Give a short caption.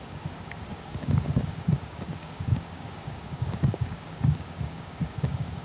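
Soft, muffled low thumps at irregular intervals, some in quick clusters, over a faint steady background hiss.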